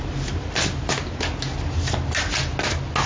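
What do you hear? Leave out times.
Tarot deck being shuffled by hand: a string of irregular quick card flicks and riffles.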